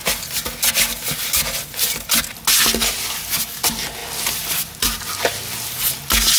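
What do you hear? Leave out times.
Shovel blade stabbing and scraping into damp, packed sand, an irregular run of crunching strikes.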